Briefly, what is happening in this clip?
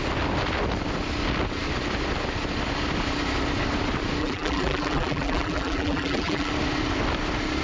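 Enduro motorcycle engine running at a steady, even pitch while riding, with a dense rushing noise underneath.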